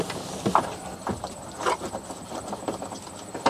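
Irregular light clicks and taps of a nut driver turning a small bolt out of the plastic dash trim, about a dozen scattered ticks at uneven spacing.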